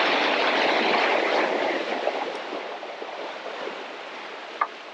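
Small sea waves washing over rocks at the water's edge: a loud surge that eases off after a couple of seconds into a quieter wash, with a single short click near the end.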